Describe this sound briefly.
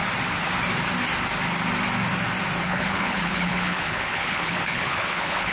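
Moong dal nacho chips deep-frying in hot oil in a metal kadhai on medium heat, a steady sizzle, with a few sharp clicks of a metal spatula against the pan as the chips are turned.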